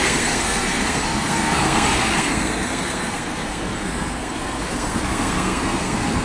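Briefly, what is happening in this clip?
Road traffic passing on a wet city street: cars and vans driving by with tyres hissing on the wet asphalt, swelling as each vehicle goes past.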